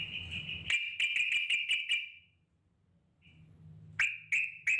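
Yellow-vented bulbul (trucuk) calling: a quick, rattling run of about seven high notes over the first two seconds, then, after a short pause, three short sharp notes near the end. It is the lure call used to set other trucuk calling back.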